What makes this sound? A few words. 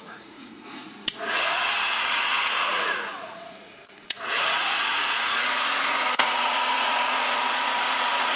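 hair dryer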